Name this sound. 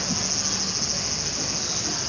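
insects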